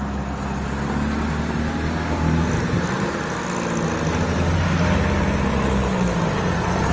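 UAZ-469 off-roader's engine running at fairly steady revs, its pitch shifting a few times and rising briefly near the end, then cutting off suddenly.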